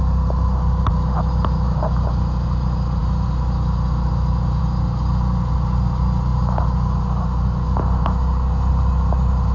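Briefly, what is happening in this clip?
Car engine and road noise while driving.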